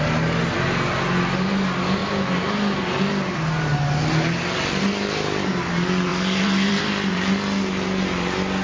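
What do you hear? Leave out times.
Diesel pickup's engine labouring at high revs while it drags a weight-transfer sled down a pulling track. The pitch wavers up and down without letting off.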